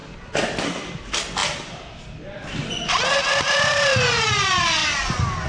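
Nerf flywheel blaster motors: a few sharp clacks in the first second and a half, then about three seconds in the motors spin up with a sudden whine that holds briefly and then falls steadily in pitch as the flywheels spin down.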